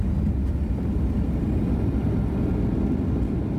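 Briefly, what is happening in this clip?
Boeing 737-900 airliner landing, heard inside the cabin.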